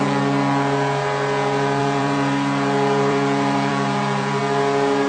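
Vancouver Canucks goal horn sounding one long, deep, steady blast.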